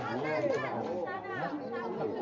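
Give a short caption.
Several people talking over one another close to the microphone: spectators' chatter, with no single voice standing out.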